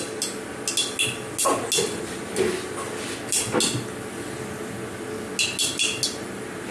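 Mustard seeds popping in hot oil in a kadai: sharp, scattered clicks in small clusters, some with a brief metallic ring, as the tempering for the chutney crackles.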